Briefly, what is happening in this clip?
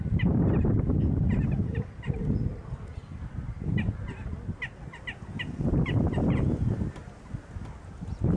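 Eurasian coot chicks calling: runs of short, high, repeated peeps in several bouts while being fed by the adults. A heavy low rumble runs underneath through most of the calling.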